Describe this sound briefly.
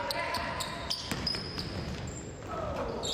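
Basketball dribbled on a hardwood gym floor, with repeated sharp bounces, under players' voices calling out, echoing in a large hall.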